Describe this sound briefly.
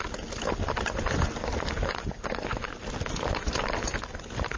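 Mountain bike riding fast down a rough, rocky dirt trail: tyres crunch over dirt and stones, with frequent irregular knocks and rattles from the bike over the rough ground.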